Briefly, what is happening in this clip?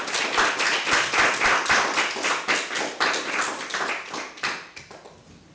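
A small audience applauding.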